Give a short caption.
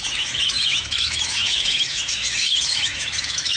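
A crowd of caged budgerigars chattering and chirping nonstop, a dense high twittering with no pauses.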